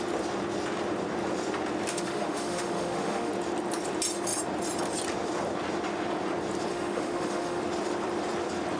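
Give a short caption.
Power Soak pot-and-pan washer running: its pump drives the soak tank's water in a continuous churning current, a loud, steady wash of moving water over a constant hum.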